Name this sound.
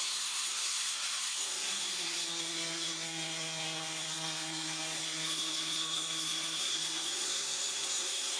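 power cutter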